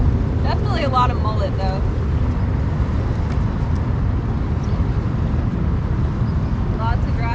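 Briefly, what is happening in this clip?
Boat motor running steadily under way, a continuous low rumble mixed with wind and water noise. A few short stretches of indistinct voices come through it.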